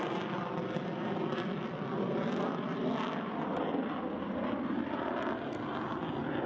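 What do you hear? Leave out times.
F/A-18F Super Hornet's twin turbofan jet engines at full power on takeoff and climb-out, most likely in afterburner.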